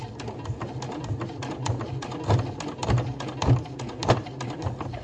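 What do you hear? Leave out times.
Domestic sewing machine stitching a seam.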